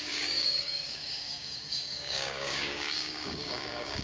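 A radio-controlled model aircraft flying, its motor whine sweeping down and up in pitch as it passes and turns.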